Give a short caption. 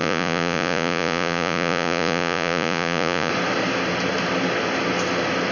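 Steady room hiss with a faint electrical hum.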